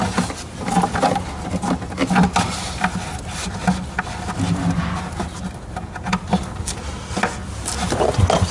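Scattered light plastic clicks, taps and rubbing as wiring clips are pushed onto the edge of a plastic air filter housing, with a few sharper snaps among them.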